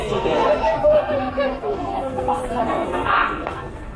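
Chatter of several people talking at once close by, with overlapping voices.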